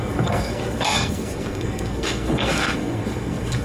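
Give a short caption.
Small Stanley No. 741 vise being handled and assembled: scattered metal clicks and clinks in short clusters as its parts, screw and sliding handle knock together.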